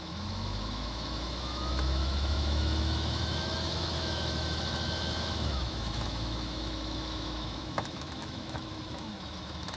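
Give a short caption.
Volvo Olympian double-decker bus's Volvo D10A-245 inline-six diesel pulling away.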